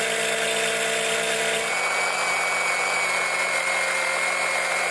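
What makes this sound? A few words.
oil pump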